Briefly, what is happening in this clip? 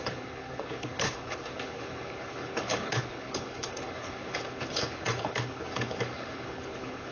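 Irregular small clicks and taps of metal parts and hand tools being handled on a Sony TC-200 reel-to-reel deck's tape transport during disassembly, some in quick clusters. A steady fan hum runs underneath.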